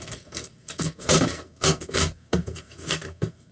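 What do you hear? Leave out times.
A cardboard carton being opened by hand.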